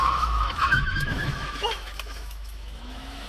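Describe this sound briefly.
After a brief silence, a car's steady rumble as heard inside the cabin starts, and its engine note rises.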